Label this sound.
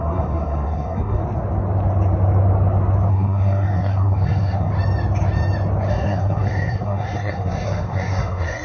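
bird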